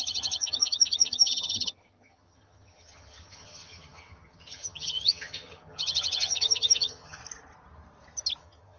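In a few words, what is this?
water tap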